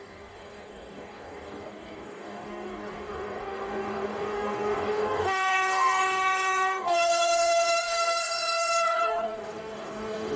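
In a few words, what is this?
freight train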